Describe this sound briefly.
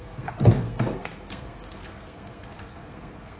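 Wicker basket knocked over onto a concrete floor: a few dull knocks.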